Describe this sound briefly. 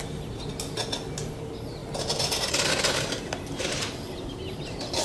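Hands handling paper and books on a wooden desk.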